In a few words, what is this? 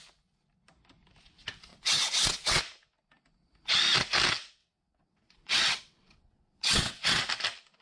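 screwdriver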